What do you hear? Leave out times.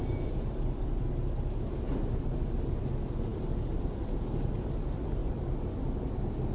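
Passenger ferry's engine running with a steady low drone as the ferry comes alongside the pier to berth.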